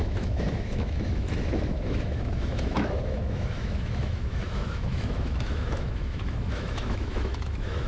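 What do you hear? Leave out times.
Heavy wind rumble on the microphone of a camera riding along on a mountain bike, steady throughout, with a few short sharp knocks or rattles standing out.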